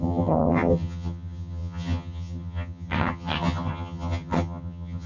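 A muffled rustle, then three or four sharp knocks and clatters spread over a couple of seconds.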